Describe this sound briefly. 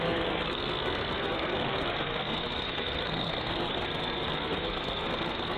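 Syma X5C-1 toy quadcopter's small motors and propellers whining steadily, heard through its own onboard camera, the pitch wavering as the motors speed up and slow down.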